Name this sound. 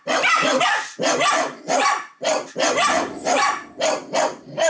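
dog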